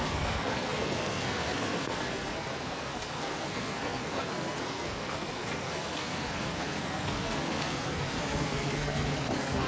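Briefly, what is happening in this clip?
Steady rush of flowing water.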